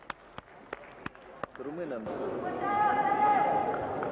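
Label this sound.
announcer voice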